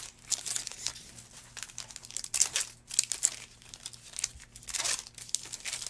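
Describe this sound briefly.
Foil trading-card pack wrappers being torn open and crinkled in the hands, with cards handled and stacked: an irregular run of crackling bursts over a steady low hum.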